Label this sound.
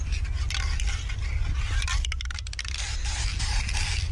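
spray can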